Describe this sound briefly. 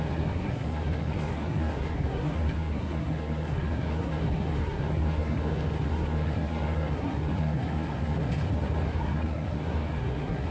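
Inside a Scania L94UB Lahti Scala city bus cruising at steady speed: a loud, even drone from the engine and driveline, with road and tyre noise.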